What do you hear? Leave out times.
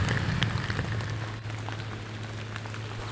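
Water drops falling into a shallow woodland pool.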